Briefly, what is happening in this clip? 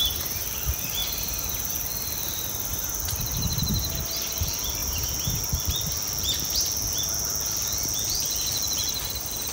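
Outdoor field ambience: a steady, high-pitched insect chorus with many short bird chirps over it, and a few faint low rumbles.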